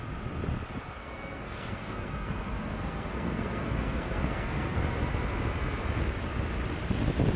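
Wind rushing over the microphone of a Yamaha R3 sport bike at road speed, with the 321 cc parallel-twin's engine note faintly underneath and slowly climbing in pitch. A louder gust of wind buffeting hits the microphone near the end.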